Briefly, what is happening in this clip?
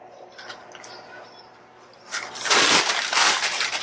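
Misto oil sprayer being pumped by hand.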